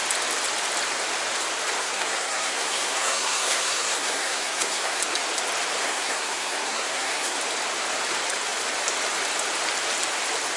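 Fast, turbulent stream current rushing past in a steady, even wash of water noise.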